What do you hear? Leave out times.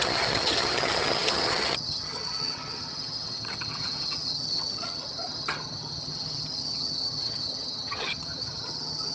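Hand-held gas torch hissing steadily as its flame lights charcoal briquettes in a grill.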